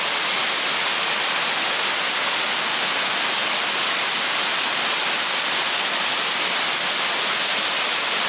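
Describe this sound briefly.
Waterfall pouring down steep rock ledges: a steady rushing hiss that does not change.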